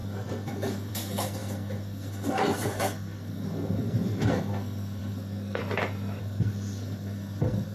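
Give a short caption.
Kitchen handling noises while crepe batter is being prepared.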